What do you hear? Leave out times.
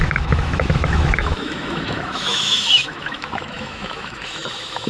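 Small dive boat under way, its engine running with a steady low rumble and scattered knocks.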